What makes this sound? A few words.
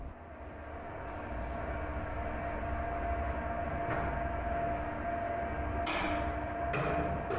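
dough mixer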